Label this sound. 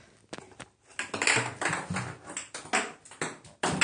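ping pong ball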